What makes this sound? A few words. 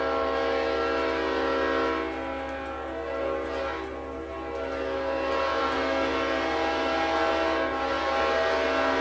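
train horn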